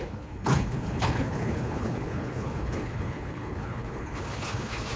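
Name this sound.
train door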